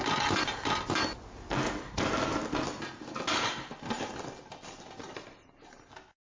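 A close physical struggle: scattered thumps and scuffling, growing fainter and stopping about six seconds in.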